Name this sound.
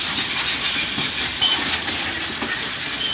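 pressure jet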